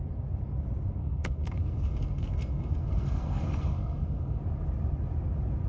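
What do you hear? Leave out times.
A car driving at road speed: a steady, low rumble of tyre and engine noise heard inside the cabin.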